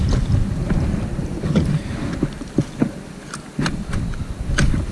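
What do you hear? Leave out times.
Water splashing as a small hooked bass thrashes at the surface and is reeled in to a kayak, with wind rumbling on the microphone.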